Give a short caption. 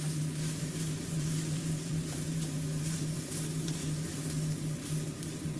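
Steady low mechanical hum with a noisy hiss over it, while a wooden spatula stirs and scrapes fried rice in a metal frying pan on a gas hob.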